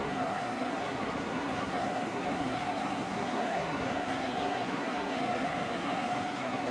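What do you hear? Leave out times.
Pierce aerial ladder fire truck running while parked, a steady engine drone with a constant high whine held throughout.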